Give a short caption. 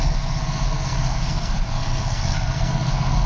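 Steady low rumble of a moving car, heard from inside its cabin: road and engine noise with a constant hum.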